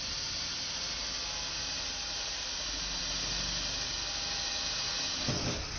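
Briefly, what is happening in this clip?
Cordless drill with a 3/16-inch bit boring through drywall to enlarge a pilot hole for a molly anchor. It runs steadily with a high whine.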